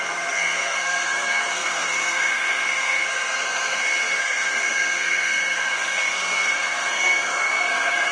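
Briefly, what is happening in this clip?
RIDGID 1233 pipe threading machine running under load, its die head cutting threads on a 3-inch pipe: a steady machine whine with two high, steady tones that hold level throughout.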